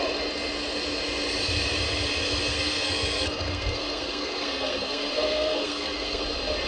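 Small electric hydraulic pump of a radio-controlled Komatsu excavator model whining steadily as the boom and bucket work, with a hiss that drops away about three and a half seconds in.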